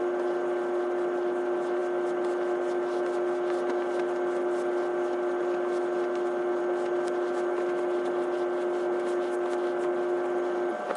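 A steady hum of several held tones, the strongest stopping shortly before the end, with faint rustling of fleece fabric being handled.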